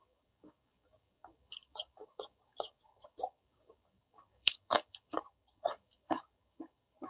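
Close-up eating sounds: chewing and biting with some crunch, heard as a quick irregular run of short smacks and clicks that gets loudest about four and a half to six seconds in.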